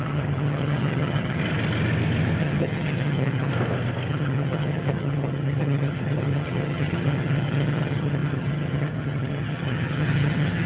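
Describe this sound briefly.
South African Railways Class 34 GE diesel-electric locomotive pulling away with a train, heard from the side of the cab.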